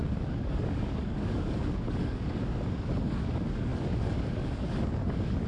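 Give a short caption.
Wind buffeting the microphone of a moving car: a steady low rumble of wind and driving noise with no distinct events.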